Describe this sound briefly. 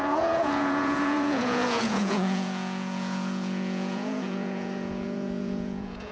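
Rally cars driven hard on a wet tarmac stage, their engines revving up and down with gear changes and lifts for the corners, over a hiss of tyres on the wet road. Later on an engine climbs steeply through the revs several times as a car accelerates away.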